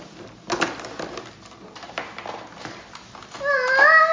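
Clear plastic toy packaging crinkling and rustling in short bursts as it is handled, then, about three and a half seconds in, a young child's voice holding a long, steady note.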